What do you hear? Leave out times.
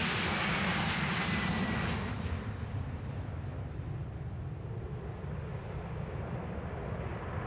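Twin-engine jet airliner on take-off thrust.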